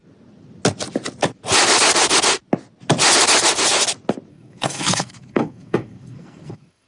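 Sandpaper rubbed on wood in three long strokes, with short scraping rubs and a few sharp knocks between and after them.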